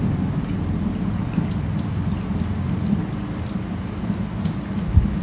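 Water from a handheld shower sprayer running steadily onto wet hair and splashing into a shampoo basin during a hair rinse, with a few light scattered ticks.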